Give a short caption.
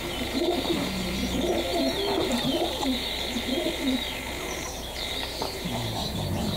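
Domestic pigeons cooing faintly.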